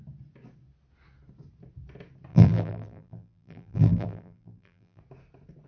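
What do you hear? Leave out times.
Hand chisel cutting into a carved wooden dish.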